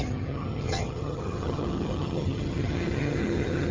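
A vehicle engine running steadily at low revs, a low rumble, with a single sharp click about a second in.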